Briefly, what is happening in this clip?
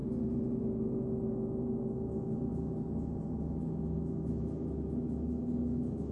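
39-inch Nepalese wind gong sounding a sustained, dense wash of low humming tones, kept going by a homemade hard rubber ball mallet. A regular throb pulses in the deepest tone, and faint high shimmer swells in and out above.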